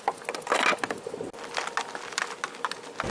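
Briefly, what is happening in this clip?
Footsteps on wooden deck stairs, with knocks and clunks from a deck board being carried, an irregular series of sharp taps and thumps.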